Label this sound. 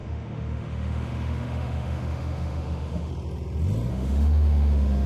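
vehicle engine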